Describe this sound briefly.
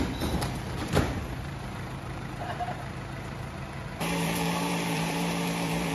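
Truck engine running steadily to power a truck-mounted crane lifting a log slab.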